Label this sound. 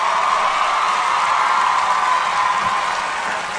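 crowd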